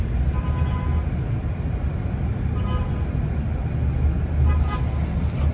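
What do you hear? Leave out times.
Steady low rumble of a car idling, with faint, brief snatches of distant voices now and then.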